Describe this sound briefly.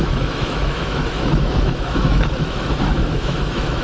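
Strong tornado inflow wind buffeting the storm-chase vehicle: a loud, heavy rumble of wind that surges and eases.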